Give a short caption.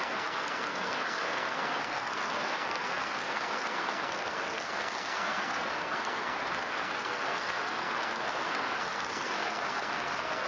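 Large stadium crowd applauding, a dense steady clapping that neither builds nor fades.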